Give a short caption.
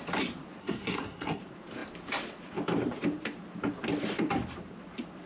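Replacement plastic combustion air fan unit being handled and pressed onto a Truma Combi boiler, with scattered knocks and rubbing.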